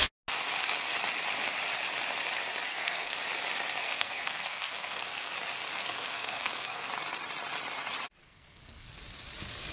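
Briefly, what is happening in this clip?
Sea scallops searing in hot oil in a frying pan, a steady sizzle.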